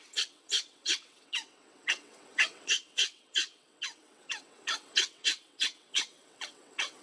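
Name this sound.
monkey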